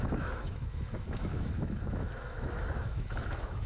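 Wind buffeting the microphone and mountain bike tyres rolling fast over a hard-packed dirt trail, with frequent short clattering knocks from the bike over bumps.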